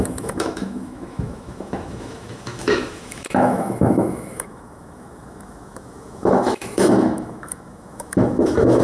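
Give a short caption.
A hex key and wrench working a bolt on a steel fan-stand bracket.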